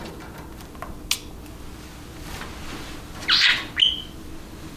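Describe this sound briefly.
Budgerigars giving short, sharp chirps now and then.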